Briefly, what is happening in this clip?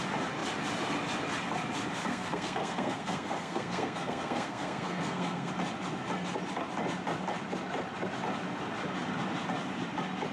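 Passenger coaches of a train rolling past close by, their wheels clicking over the rail joints in a loud, steady clickety-clack.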